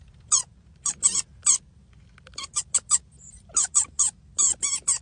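A cornered wild mouse squeaking in distress: many short, high-pitched squeaks in quick clusters of two to four.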